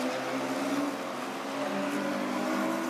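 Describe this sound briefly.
Nissan 200SX drift car's engine revving hard.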